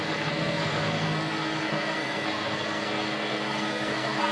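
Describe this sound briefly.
Diesel engine of a Hyundai wheeled excavator running steadily while it digs and swings.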